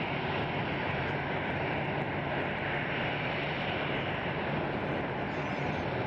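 Loud, steady jet aircraft engine noise: an even rush with a low hum underneath.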